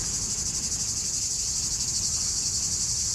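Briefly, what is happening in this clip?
A steady, shrill chorus of cicadas, a high continuous pulsing buzz, over a low steady rumble.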